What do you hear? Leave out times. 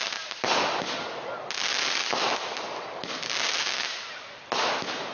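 Aerial fireworks bursting overhead.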